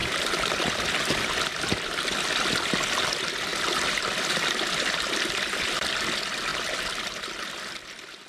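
Small forest stream trickling and splashing over rocks, a steady rush of running water close by that fades out near the end.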